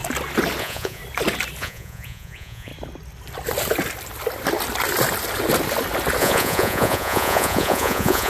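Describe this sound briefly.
Dogs wading through shallow creek water, with continual splashing and sloshing.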